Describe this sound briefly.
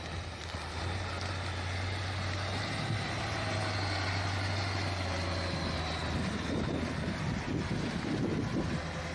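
KAMAZ truck's diesel engine running under load as the truck creeps past through snow and slush.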